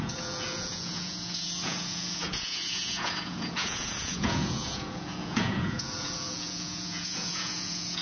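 CNC hydraulic die forging hammer working hot turnbuckle blanks: a few sharp heavy blows over a steady machine hum, with bursts of hiss in between.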